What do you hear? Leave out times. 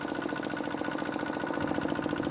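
Single-cylinder Kubota ZT155 diesel of a two-wheel walking tractor chugging steadily under load as its cage wheels churn a flooded rice paddy.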